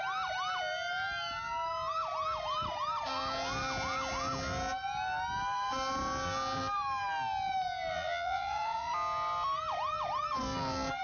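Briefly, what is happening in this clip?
Several emergency-vehicle sirens from a police car and a fire truck wailing at once, rising and falling out of step with each other, with repeated short horn blasts between them.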